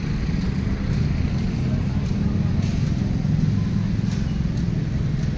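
Steady low rumble of a KfW i9000 electric multiple unit running away along the track, with a few faint clicks.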